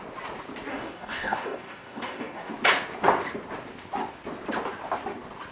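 Indistinct voices talking in a small room, with two sharp knocks a little past halfway, half a second apart.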